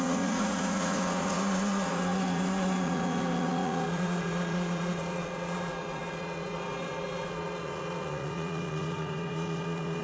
room, Novigrad, Croatia - wind instrument
12 July 2014, 21:59